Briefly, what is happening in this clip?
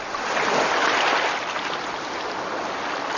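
Ocean surf washing onto a shore.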